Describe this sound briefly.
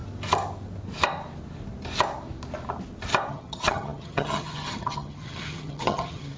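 Kitchen knife cutting garlic cloves in half against a cutting board.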